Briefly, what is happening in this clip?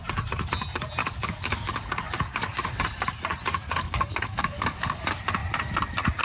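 Paso Fino gelding's hooves on a paved path in its rapid, even four-beat gait.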